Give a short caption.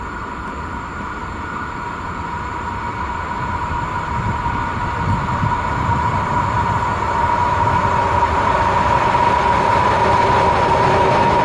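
An EN57 electric multiple unit approaching and passing on the track.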